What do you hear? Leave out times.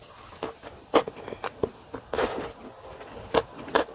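Close-miked chewing of a mouthful of kimbap, with wet mouth clicks and smacks coming irregularly. A short breathy hiss comes first.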